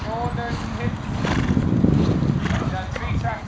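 Horse's hooves thudding on arena sand as it moves along, growing louder as it comes closer.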